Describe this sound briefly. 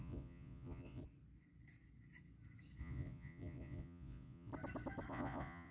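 Blue-crowned hanging parrot (serindit) giving shrill, high-pitched calls.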